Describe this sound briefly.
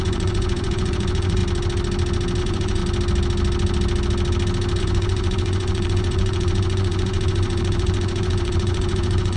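Diesel engine of a Liebherr LTM 1160-5.2 mobile crane running steadily, heard from inside the crane's cab: a constant low drone with an even hum above it.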